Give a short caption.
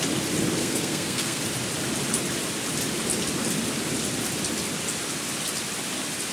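Thunderstorm: steady rain hissing, with two long rolls of thunder.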